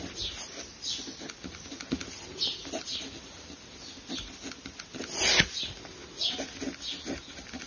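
Pen writing on paper: faint, short scratching strokes in quick irregular runs, with one louder scrape about five and a half seconds in.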